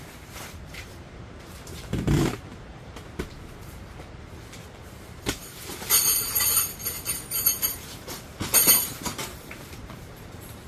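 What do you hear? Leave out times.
Handling of a folding camp table and its carry bag.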